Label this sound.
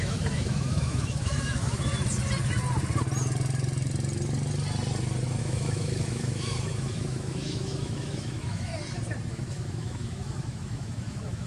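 monkey, engine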